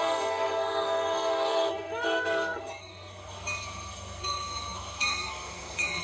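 Approaching train's horn sounding a long blast of several tones at once, a short break about one and a half seconds in, then a brief second blast. After that, the rumble of the train pulling into the station, with a regular click a little under once a second.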